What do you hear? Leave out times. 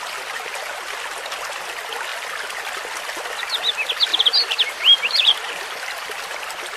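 Steady trickle of a flowing stream.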